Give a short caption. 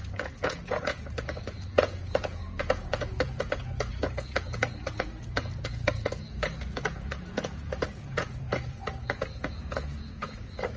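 Backyard chickens pecking feed, their beaks tapping quickly and irregularly in the tray of a plastic feeder and on the ground.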